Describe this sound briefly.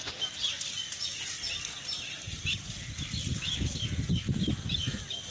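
Many birds chirping and calling, with patches of low rumbling now and then.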